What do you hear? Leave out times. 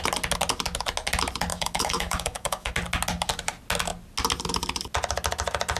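Fast typing on an Asus ROG Falchion RX Low Profile 65% wireless mechanical keyboard, a dense run of muted key clicks broken by a few short pauses. It has lubed low-profile switches and two layers of damping foam, giving a sound without rattle or ping.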